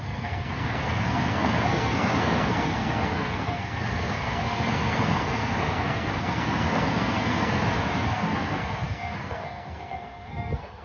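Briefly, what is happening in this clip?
Japanese railway level-crossing bell.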